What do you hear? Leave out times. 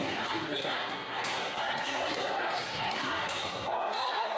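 Echoing gym during a volleyball match: players and spectators calling out and shouting, a volleyball bounced and struck.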